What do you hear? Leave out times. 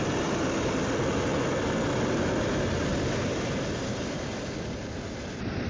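Boeing 777 airliner's twin jet engines running as it taxis past, a steady loud whine with faint high tones.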